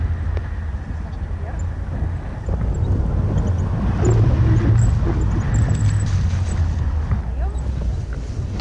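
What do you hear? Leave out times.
Wind rushing over the camera's microphone during a tandem paraglider flight: a loud, steady low rumble that swells and eases with the airflow.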